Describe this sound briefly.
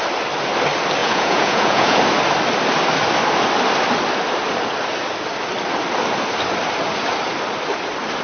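Sea water washing and rushing, swelling and easing without any rhythm.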